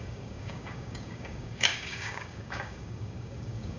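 Soft clicks and paper rustles of a sticker being lifted off its sheet with tweezers and pressed onto a planner page. A handful of light ticks, the sharpest a little under two seconds in.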